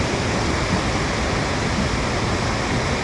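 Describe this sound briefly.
Water lapping around a small boat, with a few faint clicks of fishing line and lure being handled.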